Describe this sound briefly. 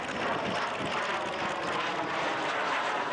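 de Havilland Sea Vixen's twin Rolls-Royce Avon jet engines running loud as it passes low overhead, with a tone that sweeps and phases as the aircraft goes by.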